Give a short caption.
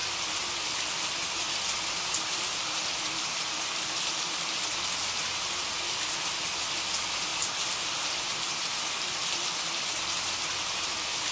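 Steady rain: an even hiss with faint, scattered drop ticks.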